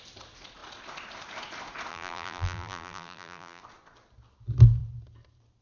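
Audience applauding, swelling and then dying away after about four seconds. A single loud thump about five seconds in.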